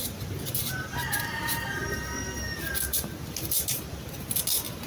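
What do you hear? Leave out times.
A small kitchen knife scraping and slicing the peel off a cassava root in quick, repeated strokes.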